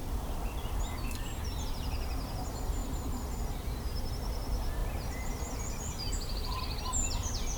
Punnetts Town, Heathfield, UK - Cuckoo Calling 1 May 2019
Cuckoo arrived on 19 April - has been calling most mornings. Woke up at 6am to hear this beautiful sound. Tascam DR-05 internal mics with wind muff. Amplified slightly in Audacity